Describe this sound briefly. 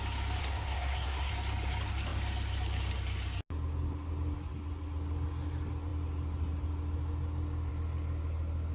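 Rollback truck's engine idling steadily while its winch and tilted bed pull a truck up.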